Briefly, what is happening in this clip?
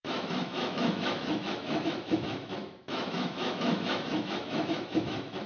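Abrasive on a red cedar strip canoe hull, rubbed back and forth in quick strokes: hand sanding of the wooden hull.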